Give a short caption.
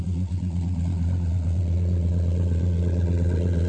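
The freshly rebuilt V8 of a 1977 GMC Sierra runs at a steady idle, kept going on fuel squirted into the carburetor from a spray bottle because fuel may not yet be reaching it from the tank.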